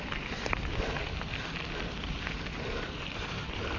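Wind buffeting the microphone over the rumble of a mountain bike rolling over a rough dirt trail, with scattered clicks and rattles from the tyres and bike throughout.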